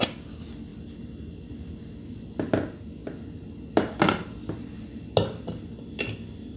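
Sharp metallic clacks as an aluminium pressure cooker lid is handled and knocked on a hard surface, with pliers set against it: about eight short knocks, mostly in pairs, the loudest about five seconds in.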